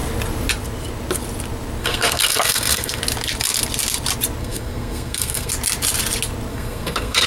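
Foil trading-card pack wrapper being cut with scissors and pulled open by hand, crinkling and crackling in several bursts with a few sharp clicks between them.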